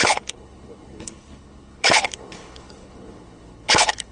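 Arcturus AT-AK12 electric airsoft rifle firing three single shots about two seconds apart, each sharp crack followed by a few fainter clicks.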